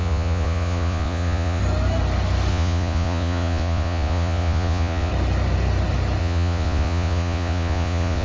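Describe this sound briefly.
Hot-water pressure-washing rig on a bin-washing trailer running steadily with an engine hum.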